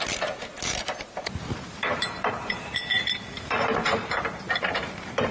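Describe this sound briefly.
Hand ratchet with an 18 mm socket on an extension clicking in short irregular runs as a fuel-tank mounting bolt is worked loose, with a few light metallic clinks of the bolt and socket.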